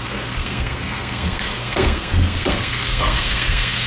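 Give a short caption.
Baked chicken wings sizzling in hot fat on a rack pan just pulled from the oven.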